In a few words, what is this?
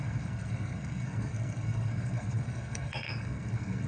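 frying pan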